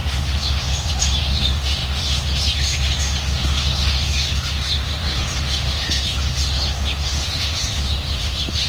Autumn sparrows chatter in bushes near the fjord, Nørgårdvej, Struer, Denmark - Autumn sparrows chatter in bushes near the fjord
A grey late September day, with distant waves and digging machine.